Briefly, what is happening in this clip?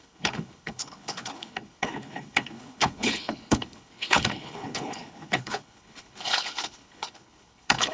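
Irregular metallic clicks, clinks and rattles of brass 9mm cases and parts being handled at a Lee Classic Turret reloading press.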